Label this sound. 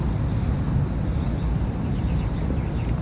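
bird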